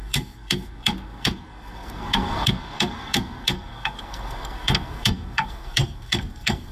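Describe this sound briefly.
Hammer beating on a seized rear brake caliper of a VW Golf Mk4 to knock it loose.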